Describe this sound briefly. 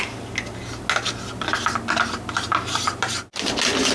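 Kitchen prep sounds in short cuts.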